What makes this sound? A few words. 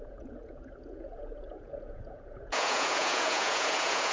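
river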